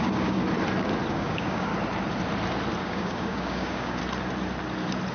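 Steady outdoor background noise with a low mechanical hum, broken by a few faint clicks.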